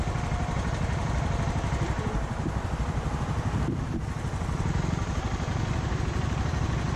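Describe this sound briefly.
Motorcycle engine running steadily at idle.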